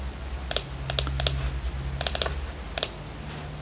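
Light clicks of typing on a computer keyboard, about ten in all and several in quick pairs, over a faint steady low hum.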